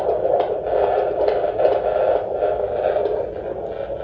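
Handheld fetal Doppler's speaker playing an unborn baby's heartbeat: a fast, even whooshing pulse over static, dipping a little near the end.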